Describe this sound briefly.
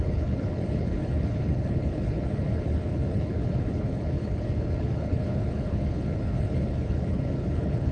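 Steady jet noise of a Boeing 787-10 airliner during its takeoff.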